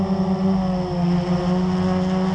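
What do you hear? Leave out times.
Drone's motors and propellers heard close up from the camera hanging beneath it: running at a low speed.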